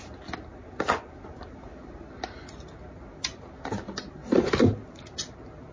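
Scattered light clicks and taps of small objects and packaging being handled and moved about on a table, with a brief louder knock or murmur a little before five seconds in.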